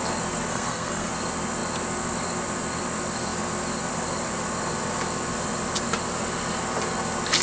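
A bucket of ice water dumped over a person's head near the end: a loud splash and pour lasting about a second and a half. Before it there is only a steady high insect drone.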